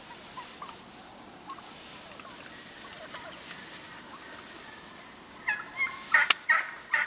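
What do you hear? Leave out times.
Turkey yelps.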